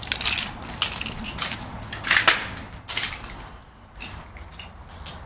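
Footsteps crunching over broken window glass, a dense run of sharp crunches and clinks that thins out and grows fainter after about three seconds.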